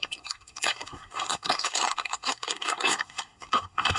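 Hands fitting a USB cable to a small development board: irregular scraping and rustling with clicks, the sharpest click a little under a second in.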